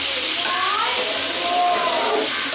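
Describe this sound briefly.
A spatula stirring and scraping fried onion-tomato masala in a wok, with a few taps against the pan and brief squeaks as it scrapes. A steady hiss runs underneath.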